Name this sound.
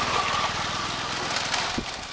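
crow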